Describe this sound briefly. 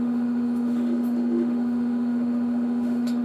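A steady low electrical hum.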